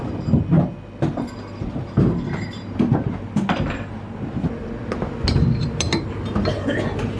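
Irregular knocks, clinks and rattles from handling a pig's leg and hanging it on the metal hooks of a meat fridge.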